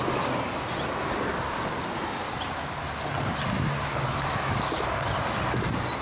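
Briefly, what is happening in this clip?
Swallows calling with short, high chirps scattered throughout, over a steady rush of wind noise on the microphone.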